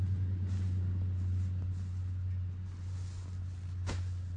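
A car driving on a road: a steady low engine and road rumble, with one sharp click about three and a half seconds in.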